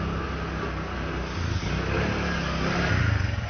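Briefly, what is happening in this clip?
Street noise.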